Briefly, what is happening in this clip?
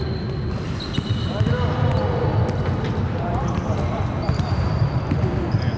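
Basketballs bouncing on a hardwood court, many irregular thuds from several balls at once, with players' voices in the background.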